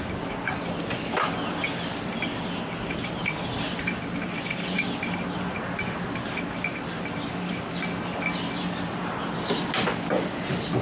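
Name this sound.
metal parts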